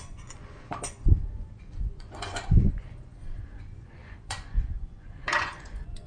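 Steel spoon clinking and scraping against a bowl while coarse-ground masala is spooned onto boiled amla pieces: several separate sharp clinks with short scrapes and a few dull thumps between them.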